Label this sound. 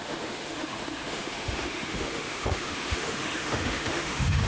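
footsteps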